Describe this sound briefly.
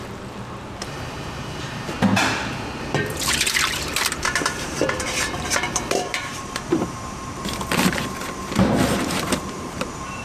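Milk and other liquid poured into a stainless steel mixing bowl over dough and eggs, splashing.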